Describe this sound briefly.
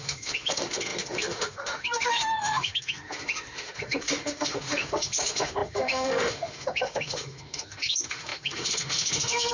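Caged canaries chirping and calling in quick, high trills, with wing flutters now and then.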